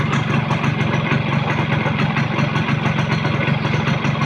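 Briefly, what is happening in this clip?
Yamaha F1ZR's single-cylinder two-stroke engine idling steadily as it warms up after months standing unused.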